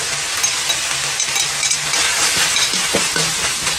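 Beef sizzling in a wok while a metal spatula stirs and scrapes it, with repeated clinks and scrapes of metal on the pan that grow louder in the second half.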